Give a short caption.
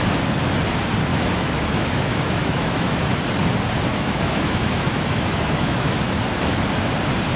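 Steady rushing of a large waterfall on the Genesee River, heard from the top of the falls.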